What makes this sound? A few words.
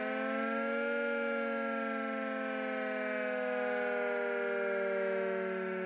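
air raid siren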